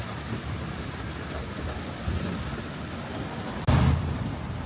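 Steady rushing outdoor noise with a heavy low rumble, and a sudden louder surge about four seconds in that eases back down.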